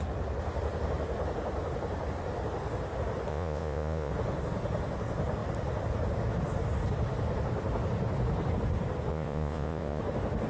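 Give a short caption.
Chinook tandem-rotor helicopter running overhead.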